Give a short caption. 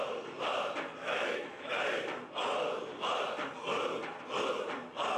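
A large group of men chanting dhikr together in a steady, pulsing rhythm, with frame drums beating along.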